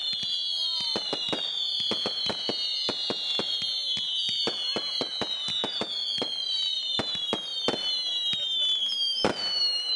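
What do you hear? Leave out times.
Wild Horses 100-shot firework barrage cake firing continuously.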